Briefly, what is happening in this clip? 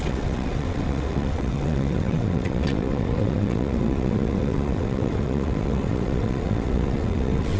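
Steady rushing of airflow and engine noise inside a Boeing 737-800's flight deck on approach to land, with a faint steady hum and a few faint clicks.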